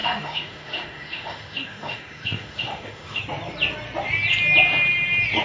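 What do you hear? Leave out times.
Chicks peeping over and over.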